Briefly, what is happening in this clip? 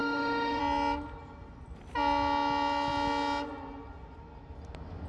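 Train horn sounding in four blasts.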